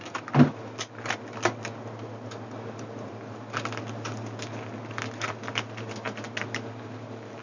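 Scattered clicks, taps and light knocks of small objects being handled and moved about, with one louder knock about half a second in, over a steady low hum.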